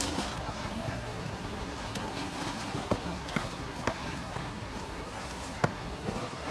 Mediapark, Köln - temporary ice skating
temporary ice skating area at Mediapark Köln, as part of a fake winter market. no snow, 10°C
(PCM D50, Primo EM172)